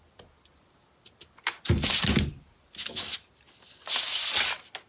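A heavy cordless Ryobi hot glue gun is set down on a paper-covered table with a thunk about two seconds in, followed by light clicks of thin wooden pieces being handled and a short scraping rustle near the end.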